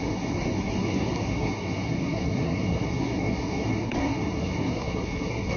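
Steady outdoor background noise with a faint low hum, and a single sharp knock about four seconds in.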